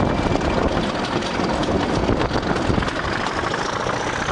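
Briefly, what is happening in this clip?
Class 37 and Class 26 diesel locomotives double-heading a train under power, heard from an open carriage window with wind rush. The engines run steadily and hard.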